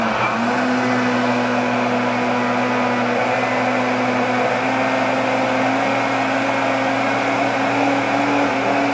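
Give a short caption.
Britânia BLQ1350 Turbo Inox 1200 W six-blade blender running continuously, blending carrot cake batter of oil, eggs, carrot and sugar. Its motor pitch rises slightly.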